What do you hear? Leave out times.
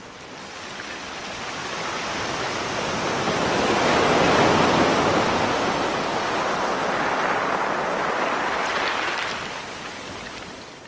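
Rushing sound of sea surf.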